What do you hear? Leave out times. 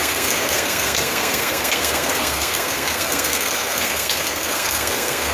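Steady rain falling on garden foliage and wet paving, with individual drops ticking close by now and then.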